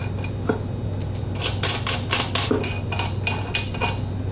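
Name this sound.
flywheel puller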